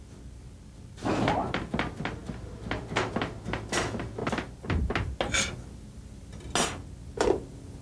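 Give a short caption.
Chef's knife chopping bell pepper on a cutting board: a quick run of about eight strokes.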